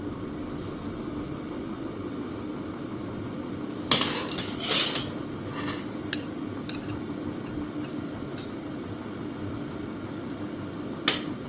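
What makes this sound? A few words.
lathe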